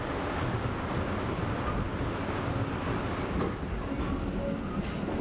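New York City subway train running on the rails, a steady rumble with wheels clattering over the track. A single sharp knock near the end.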